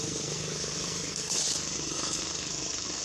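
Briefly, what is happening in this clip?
A motorbike engine passing by.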